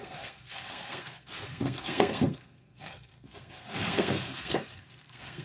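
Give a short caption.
Close handling noise: irregular rustling and scraping in spells.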